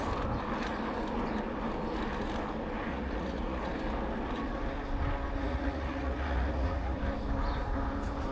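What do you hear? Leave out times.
Wind rumbling over the microphone while riding, with a steady motor drone whose pitch shifts slowly.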